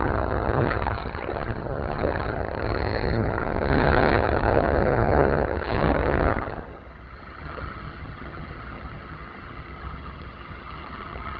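Small waves washing on a sandy shore with wind on the microphone, dropping to a fainter steady hiss about six and a half seconds in.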